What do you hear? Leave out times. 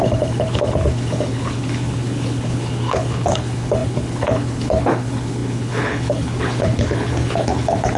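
German Shepherd chewing and gnawing on a bone: irregular wet, squishy crunches and sharp clicks of teeth on the bone, coming in uneven clusters.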